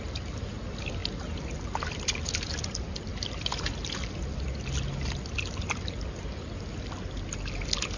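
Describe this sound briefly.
Creek water trickling and splashing.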